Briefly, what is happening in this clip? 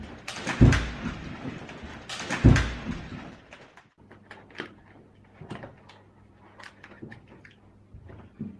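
A book and paper being handled on a school desk, with pages turned.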